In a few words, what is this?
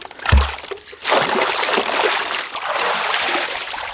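water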